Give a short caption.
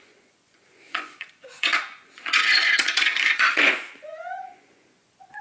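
Small toy car clattering down the wooden zigzag ramps of a toddler's car-ramp toy: a few scattered clicks.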